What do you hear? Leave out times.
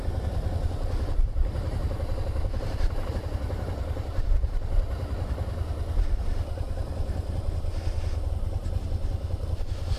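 Suzuki SFV650 Gladius 650 cc V-twin engine running at low speed through tight figure-eight turns.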